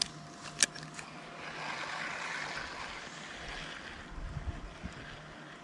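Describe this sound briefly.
Small fishing boat on a lake with a steady low hum throughout.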